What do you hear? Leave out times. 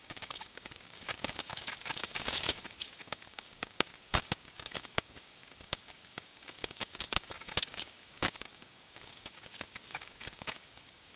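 Small plastic parts of a hydraulic cyber-hand model kit being handled and fitted together on a desk: irregular light clicks, taps and rustles.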